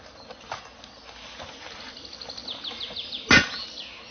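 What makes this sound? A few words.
outdoor ambience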